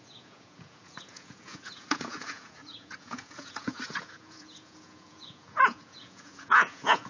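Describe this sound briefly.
Puppy nosing and shoving a plastic jack-o'-lantern bucket across grass, with light knocks and scrapes.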